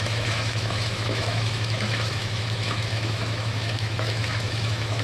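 Crushed garlic, ginger and red chilli flakes sizzling in hot oil in a pot as they are stirred with a plastic spoon, with small scattered crackles. A steady low hum runs underneath.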